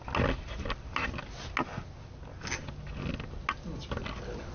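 Four sharp clicks and knocks, irregularly spaced, with soft rustling between them: a glass measuring cup of melted soft plastic being handled at a microwave.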